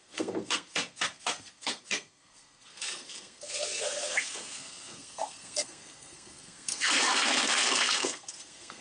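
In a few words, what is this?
sieve and water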